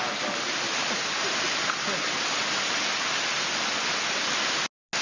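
Creek water pouring over low sandstone ledges in small cascades into pools: a steady, loud rushing. The sound drops out for a moment about four and a half seconds in.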